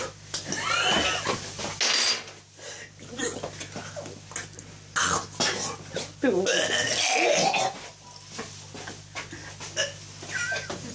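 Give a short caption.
A man gagging, coughing and belching in separate bouts with short pauses between.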